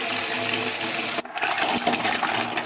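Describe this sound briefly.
A few quick clicks of salt being shaken into a stainless steel bowl.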